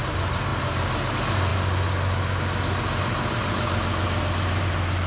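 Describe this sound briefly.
A heavy engine running steadily, a deep low drone that swells and eases a little now and then.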